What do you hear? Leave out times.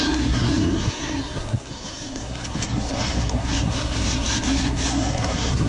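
Wind rushing over a body-worn action camera's microphone while a snowboard scrapes and slides across packed snow, with a steady low hum underneath.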